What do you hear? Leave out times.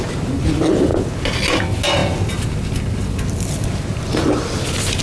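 Kitchenware clinking and knocking: a round metal serving tray set down on the counter and utensils handled, making a handful of separate sharp knocks and clinks with short pauses between them.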